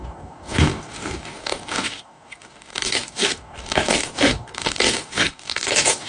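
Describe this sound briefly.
Hands squeezing and stretching thick glossy slime, making sticky crackles and sharp pops.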